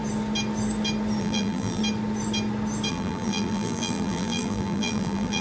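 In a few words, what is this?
patient monitor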